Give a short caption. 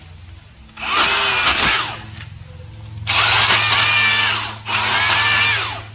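Milwaukee M18 cordless pole saw running in bursts.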